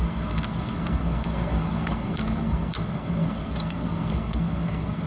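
Scattered small sharp clicks and taps as wire ends are worked into the plug-in terminal blocks on an entry-system circuit board, over a steady low hum.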